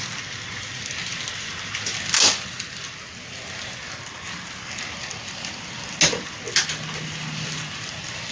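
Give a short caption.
Model railroad freight cars rolling slowly along the track, with a few sharp clicks from their wheels.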